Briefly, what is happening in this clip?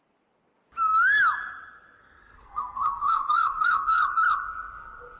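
Whistle-like pitched calls.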